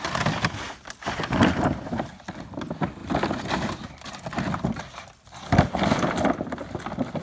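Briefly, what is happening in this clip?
Thin plastic kiddie pool crumpling, flapping and scraping as two Rottweilers grab and drag it, in irregular bursts of rustling and crackling.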